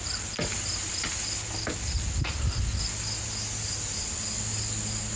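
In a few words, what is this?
footsteps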